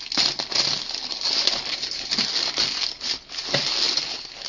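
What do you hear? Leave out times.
Black plastic mailing bag crinkling and rustling as it is handled and opened by hand and a cardboard box is worked out of it.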